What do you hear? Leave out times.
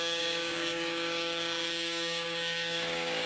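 Festool Vecturo OSC 18 cordless oscillating multi-tool running on low speed with its blade plunge-cutting into a solid oak board: a steady, even buzz that holds level throughout.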